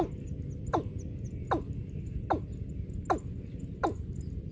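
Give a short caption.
Watercock calling.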